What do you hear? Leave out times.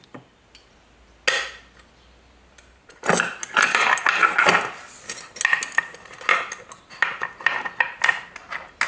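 Small metal parts of a manual coffee grinder clinking and scraping as they are handled and fitted onto the grinder's threaded shaft, with knocks from the wooden box.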